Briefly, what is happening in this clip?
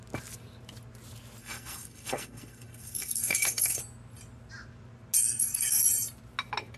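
Scattered light metallic clinks and taps of tools and brake parts being handled during a front brake pad job, over a steady low hum.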